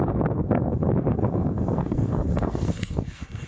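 Wind buffeting the camera's microphone: an uneven, gusty rumble that eases off near the end.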